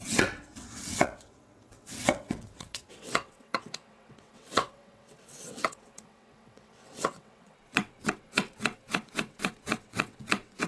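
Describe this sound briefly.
Kitchen knife chopping on a wooden cutting board: first through tomato.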